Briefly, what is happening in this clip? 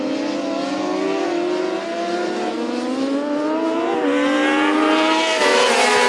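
Engines of several racing motorcycles, each pitch rising and falling as the riders shift and brake through the corners.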